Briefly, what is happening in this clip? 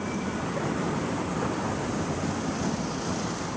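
City traffic on a rain-wet street.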